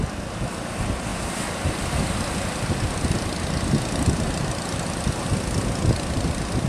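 Outboard motor of a small fishing boat droning steadily under wind and surf noise.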